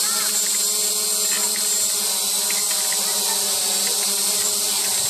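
SJRC F11 quadcopter drone hovering close by: its four brushless motors and propellers give a steady buzz with a high whine.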